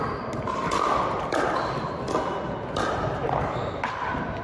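Hard plastic pickleballs being struck by paddles and bouncing on the wooden gym floor: a string of sharp, hollow knocks, several over a few seconds, each with a short echo in the large hall, over background chatter.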